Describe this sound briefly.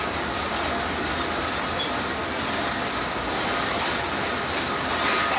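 Passenger coaches of the Jaffer Express rolling past on the adjacent track as the train departs, wheels clattering over the rail joints under a steady rumble.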